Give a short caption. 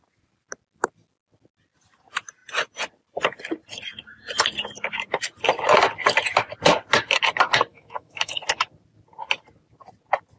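Irregular clicks, taps and light clatter of small hard parts being handled.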